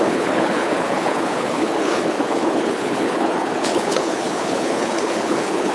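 Steady rush of a fast-flowing river.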